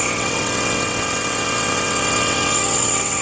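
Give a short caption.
6040 CNC router spindle running at about 35,000 RPM while a TiAlN-coated end mill cuts 5 mm aluminium plate. It makes a steady, many-toned whine, and a high-pitched note comes and goes several times as the cutter moves along the toolpath.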